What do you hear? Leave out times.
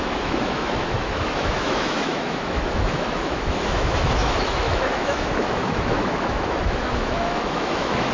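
River rapids rushing around an inflatable raft, with wind buffeting the microphone.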